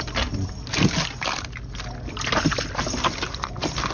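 Irregular knocks and rustling of handling in a small fishing boat, as a cast net is picked free of thorns, over a steady low hum.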